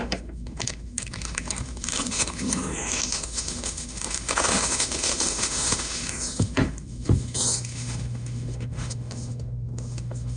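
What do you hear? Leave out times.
Cardboard Apple Watch box being handled and opened by hand with scissors: sharp knocks and taps of the box against the table.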